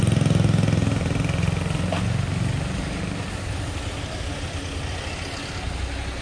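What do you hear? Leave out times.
Road traffic passing close by.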